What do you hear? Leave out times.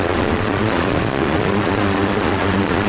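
Steady room background noise: an even hiss with a constant low hum, unchanging throughout and with no speech.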